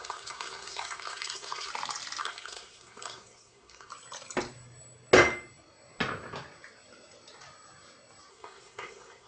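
Water pouring from a glass into a steel pot of simmering lentil broth, a steady splashing that stops about two and a half seconds in. Then a ladle knocks and scrapes in the metal pot a few times, the loudest clank about five seconds in.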